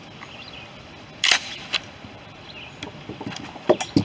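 A single loud, sharp crack about one and a half seconds in, with a few faint clicks before and after it.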